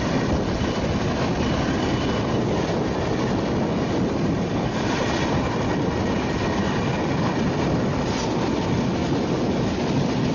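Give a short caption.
Passenger express train running at speed, heard from the side of a coach: a steady rush of wheels on rail and air streaming past, with clickety-clack over rail joints.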